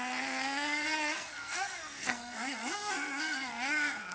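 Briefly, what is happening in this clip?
Hobao Hyper 8.5 nitro RC buggy's small glow-fuel engine running under constant throttle changes, its high buzz rising and falling in quick revs.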